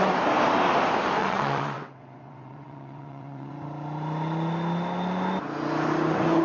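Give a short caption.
Audi RS3's turbocharged 2.5-litre five-cylinder engine accelerating, rising in pitch and loudness. It comes in two edited takes.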